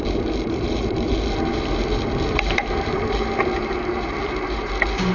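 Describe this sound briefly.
Steady wind and road noise from an action camera on a bicycle rolling along paved road.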